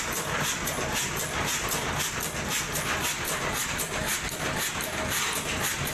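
Ruston & Hornsby stationary diesel engine running steadily, with a fast, even mechanical clatter of several beats a second.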